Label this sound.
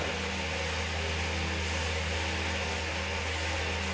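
machine hum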